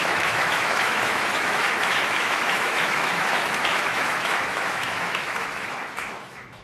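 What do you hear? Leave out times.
The last piano chord dies away.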